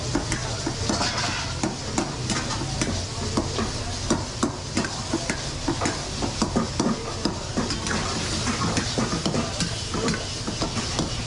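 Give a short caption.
Metal ladle stirring and scraping mutton karahi around a black iron wok, with many quick clinks against the pan, over the steady sizzle of the meat and tomatoes frying. A low steady hum runs underneath.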